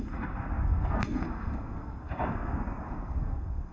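A single sharp gunshot about a second in, over steady wind noise on the microphone.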